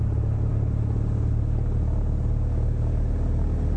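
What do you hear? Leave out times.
Cessna 172's piston engine and propeller running steadily, heard from inside the cockpit as the aircraft moves along the runway.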